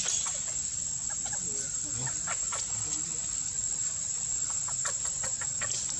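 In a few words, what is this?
leaf litter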